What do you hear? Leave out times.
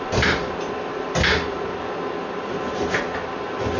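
Sharp clicks and pops from a carbon-steel frying pan with merguez sausages heating on the hob.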